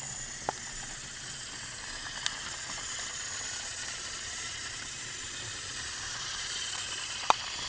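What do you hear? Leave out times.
Battery-powered TrackMaster toy train's small electric motor and gears whirring steadily as it runs along plastic track. A few sharp clicks sound through it.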